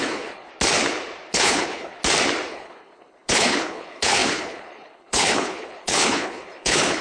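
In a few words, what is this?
rifle gunshot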